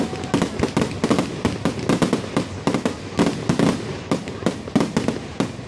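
Aerial fireworks: a rapid, continuous barrage of shell bursts and crackling reports, many sharp cracks every second with no gap between them.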